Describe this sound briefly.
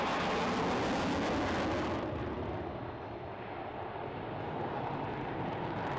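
F-16 Fighting Falcon jet fighter in flight, its Pratt & Whitney F100 turbofan making a loud rushing jet noise.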